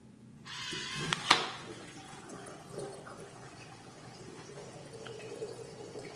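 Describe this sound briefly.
Flush valve on a Crane Bedford urinal being flushed.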